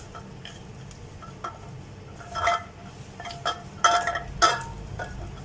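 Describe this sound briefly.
Wooden spoon stirring dark chocolate and butter in a glass bowl, with irregular scrapes and light knocks and clinks against the glass.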